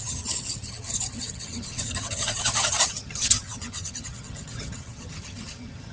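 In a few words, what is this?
pencil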